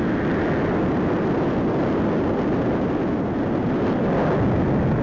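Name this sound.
wind noise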